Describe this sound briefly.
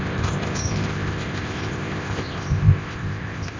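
Low, steady drone of a distant Airbus AS365 Dauphin rescue helicopter's rotors on approach, with small birds chirping briefly several times over it.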